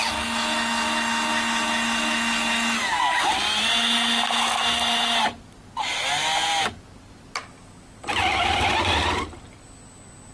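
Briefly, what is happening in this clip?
Small 12 V DC gear motors driving the lead-screw actuators of a 3D-printed RC excavator, whining as the boom, arm and bucket move, the pitch rising and falling as the motors speed up and slow down.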